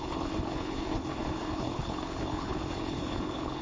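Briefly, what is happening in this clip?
1969 Triumph T120 Bonneville's 650 cc parallel-twin engine running under way.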